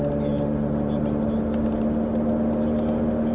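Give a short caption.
Car engine and drivetrain humming inside the cabin while driving.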